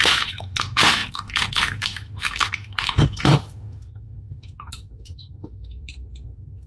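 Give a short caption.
Hands handling a rubbery car-holder dashboard mat and small hard plastic clip pieces.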